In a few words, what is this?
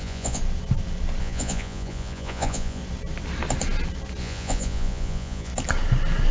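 computer mouse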